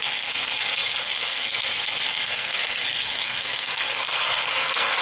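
Parmesan-crusted steak cutlets frying in hot browning butter in a frying pan: a steady sizzle with many small crackling pops.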